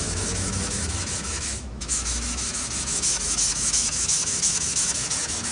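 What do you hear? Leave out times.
Abrasive sanding of primer surfacer on a car's steel roof.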